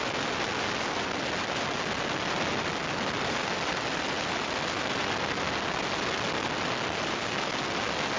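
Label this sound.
wind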